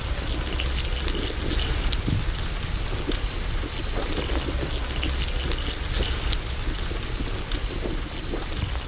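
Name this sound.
rain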